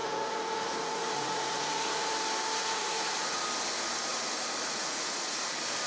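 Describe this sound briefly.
Steady rushing noise.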